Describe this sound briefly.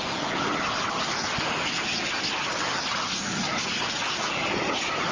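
Shop vac running steadily as it sucks debris off the floor.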